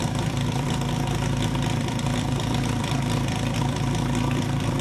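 Portable fire pump's small engine idling steadily, ready for the team's run.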